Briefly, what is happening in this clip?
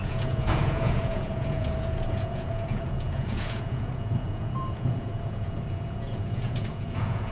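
Cabin of an electric trolleybus pulling into a station: a steady motor whine over a low running rumble.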